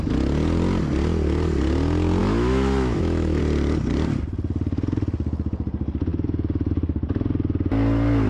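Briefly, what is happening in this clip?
Yamaha Raptor 660 quad's single-cylinder four-stroke engine under way, the revs rising and falling with the throttle.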